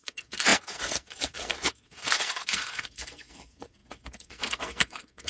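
Blue painter's tape being peeled off the cardboard frame of a pleated air filter and the box fan it is taped to, in short irregular rips and rustles.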